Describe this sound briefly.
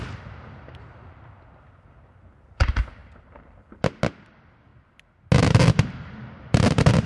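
Daytime aerial fireworks shells bursting.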